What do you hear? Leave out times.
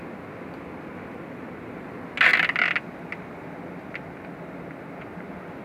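Steady rushing noise from the shore, with a few short scrapes and clicks from hands handling things on barnacle-covered rock.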